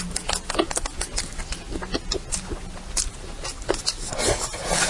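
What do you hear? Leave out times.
Wet chewing and lip-smacking of a mouthful of rice in braising sauce, many small quick clicks and smacks, with chopsticks scraping the bowl.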